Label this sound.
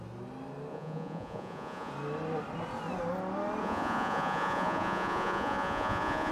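car engine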